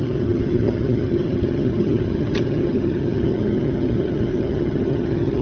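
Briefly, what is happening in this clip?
Gas furnace firing, a steady low rumble, while its gas valve's outlet pressure is turned down toward 3.5 inches of water column.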